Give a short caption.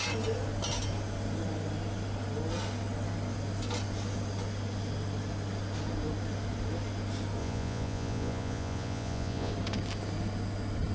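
Kitchen noise around a wood-fired pizza oven: a steady low hum.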